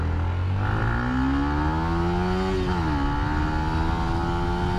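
Yamaha Sniper 150's single-cylinder four-stroke engine, running on a Pitsbike V1 racing ECU, accelerating hard at full throttle. Its pitch climbs, drops at an upshift about three seconds in, and climbs again in the next gear.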